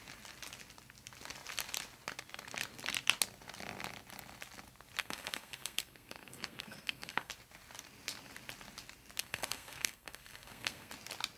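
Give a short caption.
Soft, irregular crinkling and rustling as hands hold and gently pull a person's head on a paper-covered headrest during neck traction, the paper and hair rubbing close to the microphone.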